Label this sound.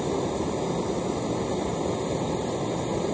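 blowtorch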